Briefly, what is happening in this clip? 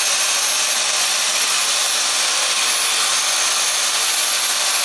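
Handheld vacuum running steadily, held under the bit to catch dust, together with an electric drill boring a hole into a house wall. The result is a continuous, even whirring hiss with a faint high whine.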